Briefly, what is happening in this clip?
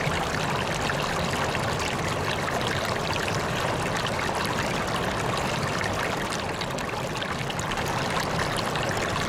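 Aquarium water trickling and splashing steadily, with fine crackles throughout.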